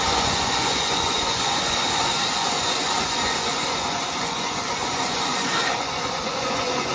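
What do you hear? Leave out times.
Large sawmill band saw running and ripping a timber slab into boards: a steady whine over the hiss of the blade cutting wood, with little change from start to end.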